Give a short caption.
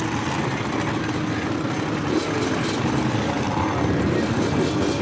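Small off-road engines running steadily as a side-by-side UTV works in deep mud, with ATVs close by.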